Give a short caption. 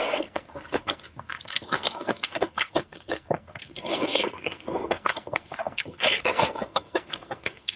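Close-up wet eating sounds: biting, chewing and lip-smacking on a sauce-soaked pork blood sausage in large-intestine casing.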